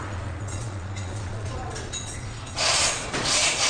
Nabeyamamachi, Nakama, Fukuoka, Japan - Wooden House Construction
A group of builders completing the frame of a modern wooden house.